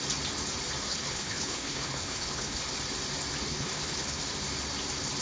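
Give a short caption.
Shower head spraying water in a tiled shower: a steady, even hiss, strongest in the high range, with no change throughout.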